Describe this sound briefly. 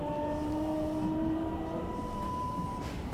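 JR West 225 series electric train accelerating, heard from inside the car: the traction motors and inverter whine in several tones that rise steadily in pitch.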